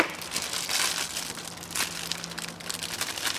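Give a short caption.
Plastic wrapping and a cardboard box crinkling and rustling as a new cabin air filter is unpacked by hand: irregular crinkles with a few sharp clicks.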